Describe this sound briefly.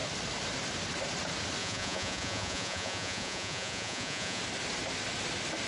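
Torrential rain pouring steadily as a dense hiss.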